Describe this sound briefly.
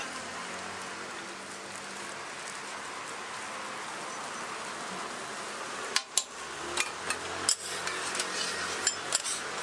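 Egg and pancake crust sizzling on an oiled flat-top griddle.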